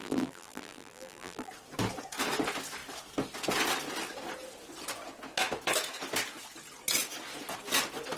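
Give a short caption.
Dishes being washed by hand in a stainless steel sink: water swishing and splashing, with irregular clinks and clatter of cutlery, mugs and plates against each other and the metal basin.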